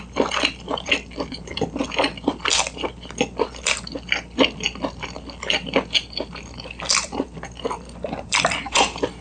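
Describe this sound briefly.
Close-miked chewing of a toasted bread sandwich with egg and sausage: many small wet clicks and crackles of the mouth at work.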